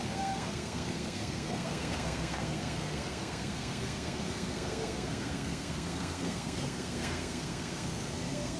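Steady hubbub of a busy night-market food stall: indistinct background chatter over an even hiss, with a few light clinks.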